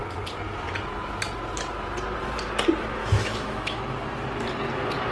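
Irregular soft clicks and wet smacks of people chewing orange segments, a few per second, over a faint steady room hum.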